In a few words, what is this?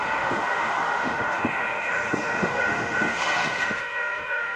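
train horn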